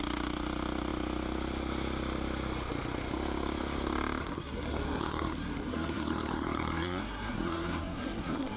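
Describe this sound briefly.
ATV engine running under way on a trail, its pitch climbing and dropping again and again with throttle and gear changes, with several quick rises in revs.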